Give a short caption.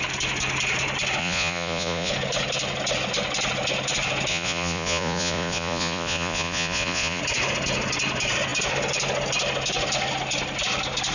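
Onan Emerald Plus 5000 RV generator idling badly: a steady hum under rapid exhaust pulses, the sign of a set that is not running right.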